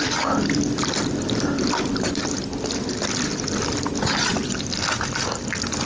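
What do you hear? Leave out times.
Wooden spoon stirring rice into a thick, saucy jjamppong jjageuli (spicy seafood noodle stew) in a metal pot: wet squelching with many small clicks of spoons against the pot.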